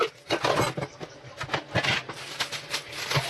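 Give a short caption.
Clear plastic bag rustling and crinkling as it is handled, in a run of irregular crackles and small knocks.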